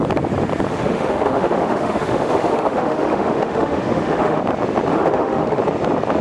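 Caterpillar 320D tracked excavator's six-cylinder diesel engine running steadily under hydraulic load as the machine swings and digs its bucket into wet earth.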